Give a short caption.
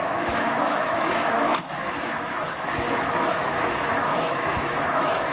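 Hand-held immersion blender running steadily in a thick mayonnaise sauce.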